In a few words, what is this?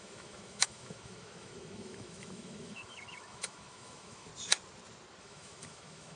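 golf club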